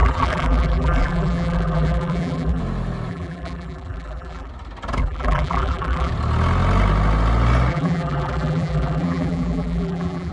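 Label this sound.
tractor engine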